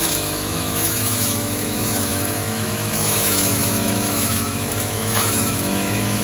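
Petrol grass cutter engine running steadily, its speed wavering slightly.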